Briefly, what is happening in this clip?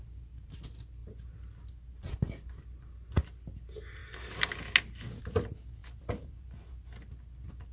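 Scattered light clicks and scrapes of hands pressing on a newly installed timing chain and its plastic guides, over a steady low hum.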